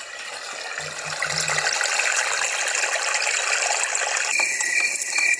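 Mavogel white noise machine's small built-in speaker playing its ambient sound tracks: a loud, dense hiss with a fine crackle, which switches about four seconds in to a track with a high tone pulsing several times a second.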